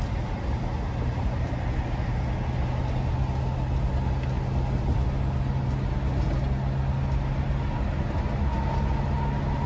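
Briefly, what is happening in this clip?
In-cabin driving noise of a 2001 Ford E-350 camper van cruising at highway speed: a steady low engine drone over continuous road and tyre rumble.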